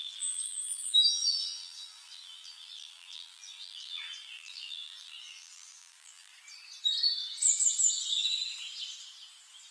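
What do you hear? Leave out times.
Wild birds singing and calling in several bouts of fast, high trills and chirps, with quieter calling between the bouts.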